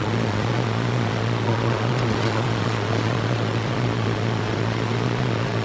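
Steady low machinery hum with an even hiss over it, unchanging throughout.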